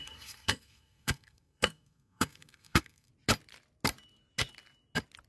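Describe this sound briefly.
A hatchet chopping an upright apricot branch on a wooden block, cutting it into chips.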